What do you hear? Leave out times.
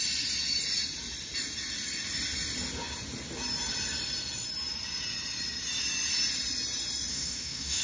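Freight train of covered hopper cars rolling past, its wheels screeching with several steady high-pitched squeal tones over the continuous rumble and rattle of the cars.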